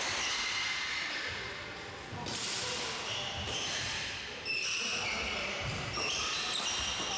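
Badminton doubles rally: sharp racket strikes on the shuttlecock, shoes squeaking in short bursts on the wooden court floor, and the thuds of footfalls, echoing in a large hall.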